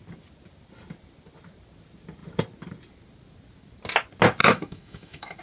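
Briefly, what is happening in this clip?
Scattered clicks, taps and knocks of a metal disk-drive chassis, small screws and a screwdriver being handled on a wooden bench as the drive is taken apart.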